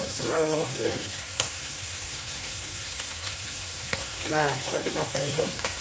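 Tofu cubes sizzling steadily in hot oil in a frying pan while sweet soy sauce is drizzled over them, with a few light clicks. A voice sounds briefly twice, at the start and about two-thirds of the way through.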